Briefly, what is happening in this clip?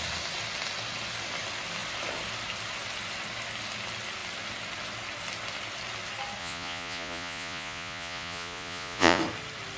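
Washed spinach leaves and stems sizzling in hot oil in a pan after being tipped in.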